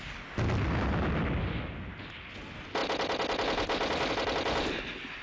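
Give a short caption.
Battle gunfire in a war drama: several long bursts of rapid machine-gun fire and scattered single rifle shots.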